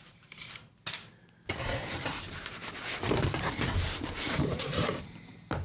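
Cardboard boxes being handled on a wooden desk: a few light taps, then about three seconds of rustling and scraping with knocks as a box is slid out and set down, and one sharp knock about a second before the end.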